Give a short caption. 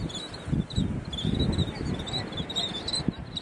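Shorebirds calling.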